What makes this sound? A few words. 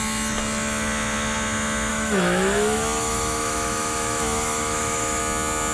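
blackhead vacuum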